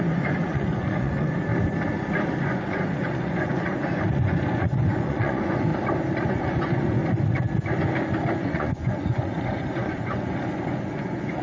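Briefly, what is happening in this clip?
Diesel-hydraulic locomotive NB30 running under power as it hauls a short train, with a steady engine note and a few brief knocks.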